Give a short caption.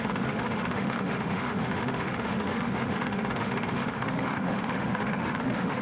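Drag race car engine running loudly and steadily, its low rumble holding pitch.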